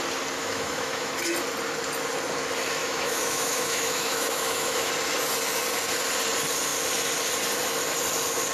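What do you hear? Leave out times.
Grated carrot halwa frying in ghee in a nonstick pan, a steady sizzle as it is stirred and scraped with a wooden spatula.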